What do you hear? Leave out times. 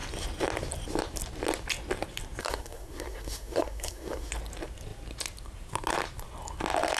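Close-miked crunching and chewing of white chalk sticks: a stream of sharp, crisp crunches as pieces are bitten off and ground between the teeth.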